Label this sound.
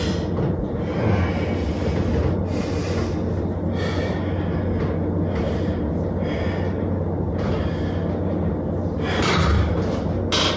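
breathing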